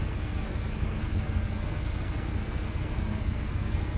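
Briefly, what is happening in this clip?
Peugeot 306 GTi-6's four-cylinder petrol engine idling steadily while the car sits stationary, a low, even hum with no revving.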